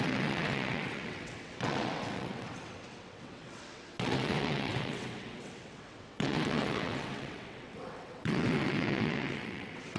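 Aikido breakfalls slapping onto the mats, six sharp impacts about two seconds apart, each trailing off in a long echo through a large sports hall.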